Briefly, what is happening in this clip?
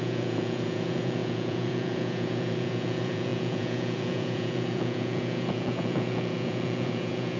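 Alusafe 580 rescue boat's engine running at a steady speed under way, its even drone over a constant rush of water and wind.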